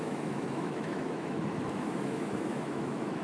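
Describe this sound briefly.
Rowing machine's fan flywheel whirring.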